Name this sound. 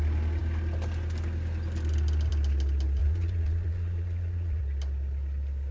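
pickup truck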